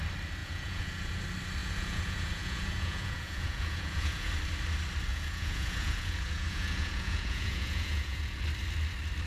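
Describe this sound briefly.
2015 Ducati Multistrada's L-twin engine running at road speed, its note rising and falling a little, under a steady, heavy low rumble of wind and road noise.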